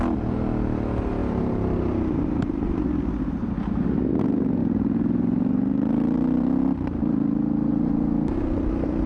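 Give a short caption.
A 2022 Yamaha Ténéré 700's 689 cc parallel-twin engine, through a Dominator GP1 exhaust, revving up and dropping back again and again while riding, with several short sharp cracks along the way.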